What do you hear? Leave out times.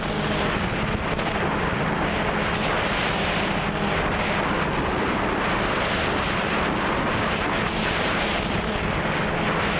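DJI Phantom 2 quadcopter's four brushless motors and propellers humming steadily in flight, picked up by the GoPro mounted on it, with wind noise on the microphone.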